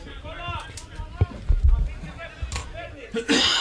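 Football-match ambience: faint voices around the pitch and two dull thumps about one and a half seconds in. Near the end comes a loud shout of "πάμε" ("come on").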